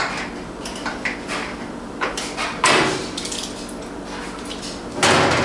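Clicks, knocks and rattles of hands and a tool working on a microwave oven's metal case, with a louder clatter about three seconds in and a longer, noisier one near the end.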